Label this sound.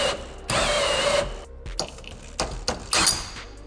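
drill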